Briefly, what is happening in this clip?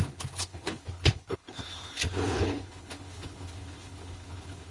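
Kitchen sounds of breakfast being cooked on a lit gas stove: a steady low hum under scattered clinks and knocks of utensils and dishes.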